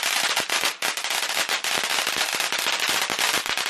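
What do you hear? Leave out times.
Ground fountain firework spraying sparks: a continuous dense crackling over a steady hiss.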